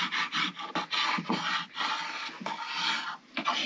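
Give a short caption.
Dry rasping scrapes on a wooden turkey box call, in quick irregular strokes, as something small is rubbed against it; no yelps are made.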